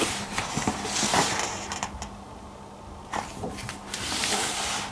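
Soft swishes of paper being handled, twice, the second one longer, with a few light taps and clicks between.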